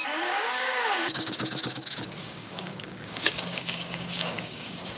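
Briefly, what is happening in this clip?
Close-up workshop handling sounds from several restoration steps: cutting and scraping, sharp clicks and taps, and a brief gliding whine.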